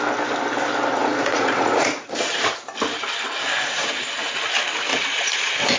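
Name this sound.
washing machine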